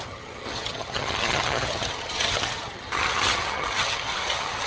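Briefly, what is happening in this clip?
Cloth flour sacks being shaken out over a dough-mixer bowl and handled: cloth rustling and flapping with several sharp knocks and thuds.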